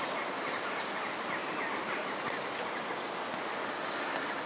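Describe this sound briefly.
Outdoor ambience fading in from silence.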